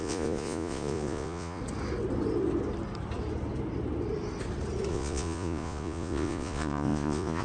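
Domestic pigeons cooing in their lofts, a continuous low burbling from many birds, with a brief louder clatter about six and a half seconds in.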